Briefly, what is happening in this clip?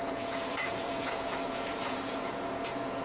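Steel wire brush scrubbing forge scale off a hot forged steel bottle opener on an anvil, in three bursts of scraping, with light metal clinks between them. A steady hum runs underneath.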